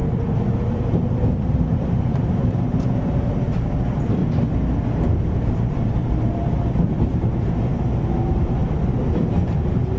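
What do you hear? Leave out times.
413-series electric train running, heard from the cab of its motor car: a steady rumble with a motor and gear whine that rises slowly in pitch as the train gathers speed. The air conditioning adds a loud hum.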